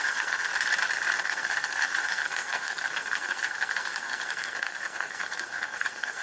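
A toy car's small electric motor and plastic gears whirring with a fast rattle, running on its charged supercapacitor with no light on the solar panel. The sound fades gradually as it runs.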